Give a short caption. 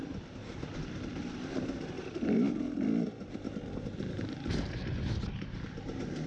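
KTM 250 dirt bike engine revving hard and easing off.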